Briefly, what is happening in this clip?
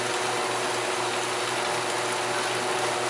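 Covered wok of beef and broccoli steaming and sizzling on medium-low heat.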